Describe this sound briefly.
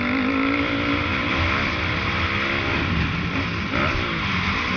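Honda 250 motocross bike engine being ridden hard, revving up and easing off again and again as the throttle opens and closes.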